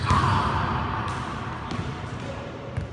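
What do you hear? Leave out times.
A volleyball is struck and smacks into the hardwood gym floor.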